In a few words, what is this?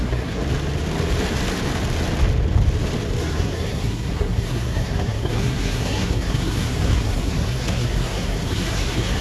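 rain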